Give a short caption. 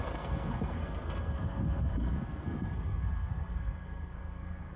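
DAF XF106's Paccar 440 bhp Euro 6 diesel engine idling steadily.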